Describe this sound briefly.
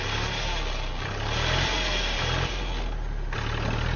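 Tractor engine running.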